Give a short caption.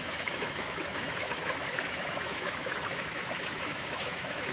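A small mountain stream spilling over rocks in a low cascade into a shallow pool: a steady splashing rush of running water.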